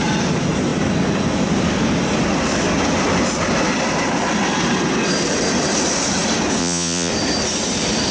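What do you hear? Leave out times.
Freight cars of a passing mixed freight train rolling by.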